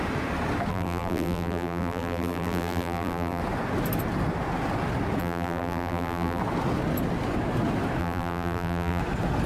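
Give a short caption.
Vehicle interior noise on the move.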